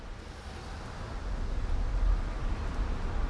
all the mornings of the ... - feb 24 2013 sun